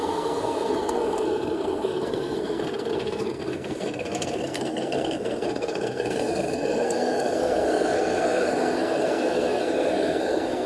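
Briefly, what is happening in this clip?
Traxxas TRX-4 RC crawler's electric motor and geared drivetrain whirring under throttle.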